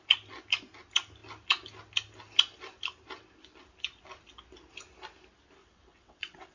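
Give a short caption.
A person eating rose maratang, noodles in a creamy, spicy broth.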